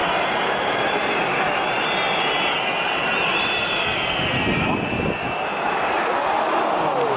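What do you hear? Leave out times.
Stadium football crowd: a dense mass of supporters' voices chanting and singing without a break.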